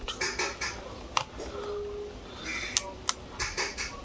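Plastic body-wash bottles being handled, knocking together in a few sharp clicks, over a low steady background hum.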